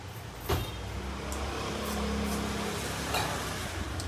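A sharp click, then a motor vehicle's engine running close by on the street, a steady low hum that is loudest in the middle.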